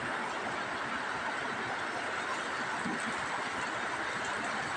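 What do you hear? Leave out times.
Steady rain falling on corrugated metal roofs: a dense, even hiss that holds level throughout.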